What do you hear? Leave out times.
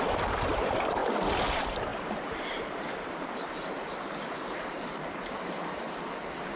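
Steady rush of a shallow, riffled river.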